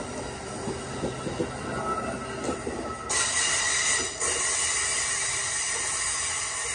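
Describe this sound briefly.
Amtrak passenger train's stainless-steel coaches rolling past on the rails: a steady rumble of wheels with some clickety-clack and high wheel squeal at times.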